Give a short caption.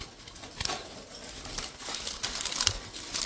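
Pigeons moving in wire loft cages.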